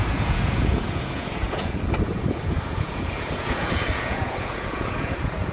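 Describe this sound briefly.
Car driving through city streets: steady road and engine rumble heard from inside the moving car, with street traffic around it and a few brief clicks.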